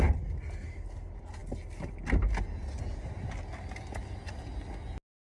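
Two heavy car door slams about two seconds apart, heard from inside the car, each a hard thump with a deep boom; the first is the louder. The sound cuts off suddenly near the end.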